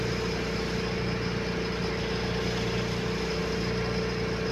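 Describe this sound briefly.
Ship's engine-room machinery running steadily: a loud, even drone with a constant mid-pitched hum, low hums beneath it and a faint high whine.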